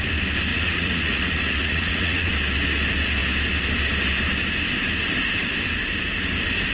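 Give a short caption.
Steady drone of a car driving at road speed: engine, tyre and wind noise.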